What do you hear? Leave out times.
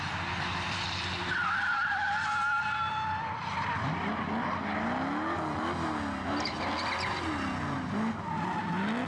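LS V8-swapped Nissan S13 drifting, its engine revving up and down with loud tyre skidding and squeal.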